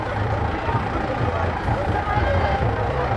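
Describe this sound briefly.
Several children chattering at once over a steady low engine hum from the float's vehicle.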